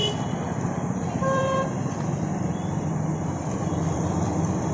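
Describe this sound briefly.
Road traffic with a steady low rumble and several vehicle horns honking.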